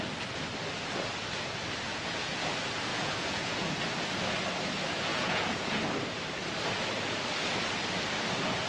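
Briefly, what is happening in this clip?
Drift ice crunching and scraping against the hull of the Garinko icebreaker as it pushes through pack ice.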